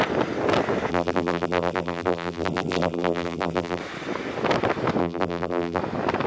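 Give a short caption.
Heavy, uneven wind buffeting on a phone microphone filming from a moving open vehicle, over road and traffic noise.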